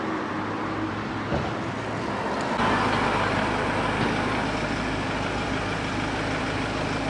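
Steady city street background with traffic noise; about three seconds in it changes to a fuller, steady low rumble.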